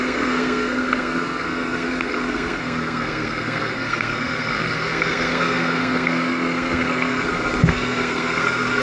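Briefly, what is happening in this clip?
Jet ski engine running steadily with a low hum over rushing water, broken by a few sharp knocks.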